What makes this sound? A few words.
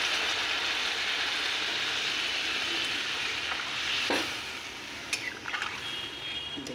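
sizzling pan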